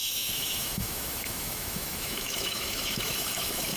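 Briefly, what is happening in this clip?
Open-circuit scuba regulator breathing underwater.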